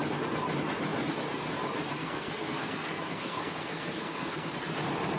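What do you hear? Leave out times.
Climax geared steam locomotive running under way, its machinery and wheels on the rails making a steady clatter.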